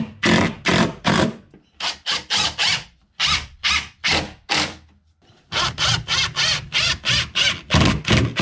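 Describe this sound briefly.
Cordless impact driver driving heavy-duty construction screws through a plywood sheet into the pine battens behind it, a rapid hammering rattle in about five bursts with short pauses between screws.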